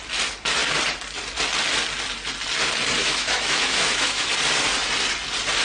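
Clear plastic clothing packaging bags crinkling and rustling in irregular crackles as garments are handled and pulled out of them.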